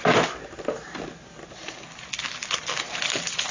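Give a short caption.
Thin plastic toy packaging crinkling and tearing as small pieces are unwrapped by hand, in several short spells.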